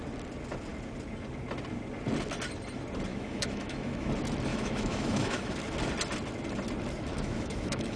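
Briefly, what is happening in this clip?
Car engine and tyre noise heard from inside the cabin while driving, steady throughout.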